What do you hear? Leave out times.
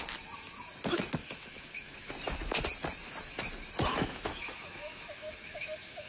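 Forest ambience of crickets chirping steadily, with a handful of soft, irregular footsteps.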